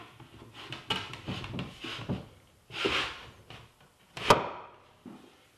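Solid walnut and zebrawood chair parts being handled and fitted together by hand: wood sliding and rubbing against wood, with several light knocks and one sharp wooden knock about four and a half seconds in.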